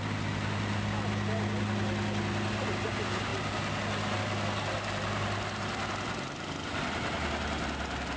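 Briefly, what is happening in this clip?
Engines of vintage military vehicles running as they drive slowly past one after another, a steady engine hum whose pitch changes as each new vehicle comes by.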